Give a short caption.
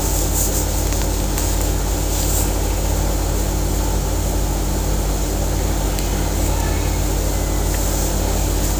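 Steady low hum and rumble of background noise, even throughout with no distinct events.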